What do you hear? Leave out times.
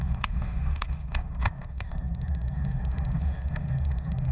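Taga 2.0 cargo bike rolling along a path, heard from its front box: a steady low rumble with irregular sharp rattling clicks as the bike jolts over the ground.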